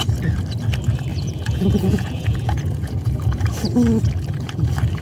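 Several dogs lapping and slurping wet food from a shared bowl: a fast, uneven run of wet licking clicks, with a couple of short low calls about one and a half and three and a half seconds in.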